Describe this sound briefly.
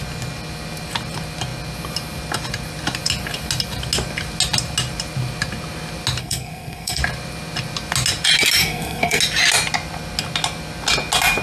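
Irregular metallic clicks, clinks and taps as hands start the cylinder screws on a chainsaw cylinder and crankcase being assembled.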